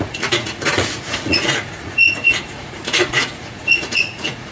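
Metal scraping and rubbing with scattered clicks as a broken oven bake element's terminal is worked out through its bracket in the oven's back wall, with a few short high squeaks.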